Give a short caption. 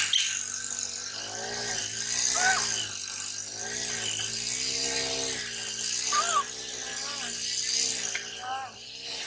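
Water splashing and trickling in a steel basin as a baby macaque is washed by hand, with faint short cries and squeaks from the monkey. A few sharp clicks.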